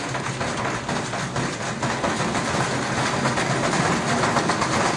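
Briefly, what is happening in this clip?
Indesit front-loading washing machine spinning with a heavy brick loose in its drum: the motor hums steadily under a dense clatter of the brick banging around the drum and the cabinet rattling.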